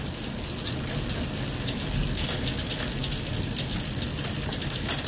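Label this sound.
bicycle drivetrain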